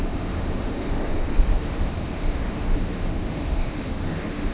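Wind buffeting a handlebar-mounted action camera's microphone as a Giant Talon 2 mountain bike rolls along asphalt: an uneven low rumble with tyre noise underneath.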